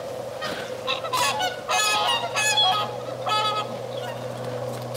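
A flock of swans honking, with a flurry of overlapping calls in the middle over a steady low background hum.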